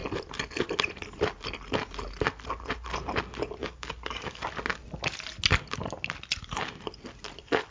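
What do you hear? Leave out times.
Close-miked eating: chewing and biting into spicy stir-fried octopus, beef tripe and shrimp, a steady run of short crunchy clicks.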